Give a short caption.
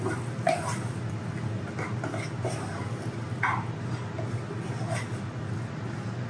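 Wooden spoon stirring chopped pecans toasting in butter in a small saucepan, with scattered light knocks and scrapes against the pan.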